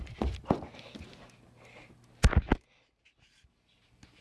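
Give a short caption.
Handling noise from a handheld phone camera carried at a run while chasing a dog: bursts of rubbing, bumps and footsteps in three spells.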